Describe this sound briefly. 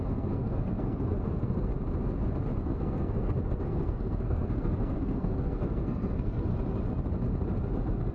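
Steady engine and tyre noise of a car cruising on a highway, heard from inside the cabin.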